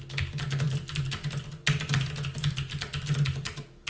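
Typing on a computer keyboard: quick runs of keystrokes, with a short pause near the end.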